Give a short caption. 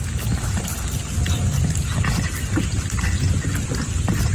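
Cats and rabbits eating at bowls close by: irregular small wet chewing and lapping clicks as the cats eat minced meat and the rabbits munch fresh greens, over a low steady rumble.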